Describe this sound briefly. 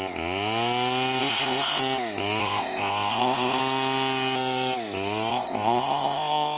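Powered saw machine cutting large timber into blocks.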